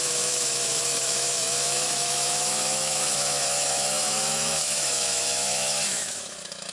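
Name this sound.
string trimmer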